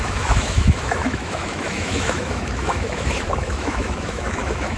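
Wind buffeting the microphone over water sloshing against a boat's hull, with a couple of gusty thumps in the first second.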